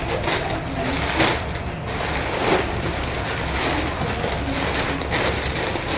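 A clear plastic poly bag crinkling and rustling as it is handled and opened, with a quick run of small crackles.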